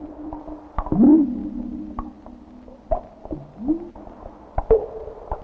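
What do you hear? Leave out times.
Title soundtrack of low held tones that slide upward in pitch now and then, with higher tones above and scattered sharp clicks.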